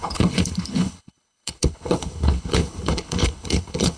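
Screwdriver turning small screws out of the plastic battery cover of a solar wall light: a string of short clicks and scrapes of metal on hard plastic, with a brief pause about a second in.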